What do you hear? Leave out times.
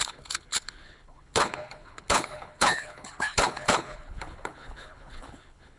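Pistol fire from a CZ Shadow in quick strings of shots, about fourteen in all.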